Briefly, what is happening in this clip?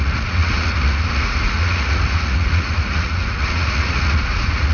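Steady wind rush and motorcycle road noise at cruising speed, heard through a camera mounted on the bike, with a heavy low rumble of wind on the microphone.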